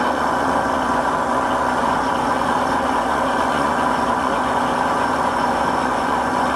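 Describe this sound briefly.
Vertical milling machine running.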